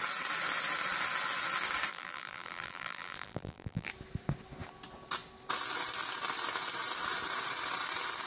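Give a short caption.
MIG welding arc crackling and hissing as a weld bead is laid on a Model T's cracked steel frame.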